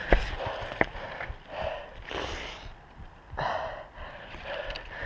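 A runner breathing hard, with quick, repeated breaths and two longer, heavier gasps about two and three and a half seconds in, over the thuds and scuffs of footsteps on rocky ground.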